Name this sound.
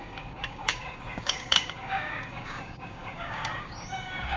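rooster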